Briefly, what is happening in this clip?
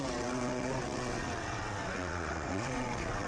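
Motocross bike engine revving hard and dropping off again and again as it is ridden around a dirt track, the pitch rising through each gear and falling on each throttle-off, heard from the rider's own helmet camera.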